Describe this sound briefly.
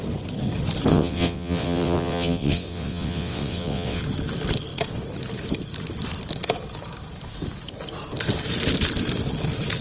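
Mountain bike riding fast on dirt singletrack: wind rushing over the camera microphone and knobby tyres rolling on dirt, with frequent clicks and rattles from the bike over bumps. The rush swells and fades as speed changes.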